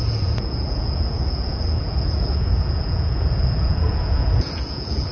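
Outdoor ambience: a steady low rumbling noise with a thin, steady high-pitched insect drone over it.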